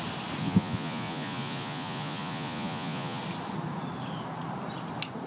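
Water spraying with a steady hiss that stops about three seconds in, with a few short low knocks near the start and one sharp click near the end.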